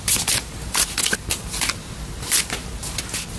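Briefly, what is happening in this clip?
Tarot cards being dealt one at a time from a deck and laid onto a table.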